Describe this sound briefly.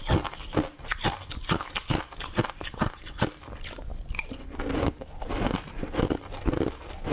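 Crushed ice being bitten and chewed close to the microphone: rapid, continuous crunching, with scoops of a spoon into the ice.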